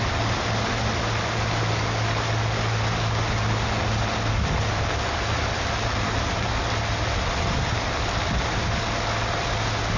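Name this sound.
background noise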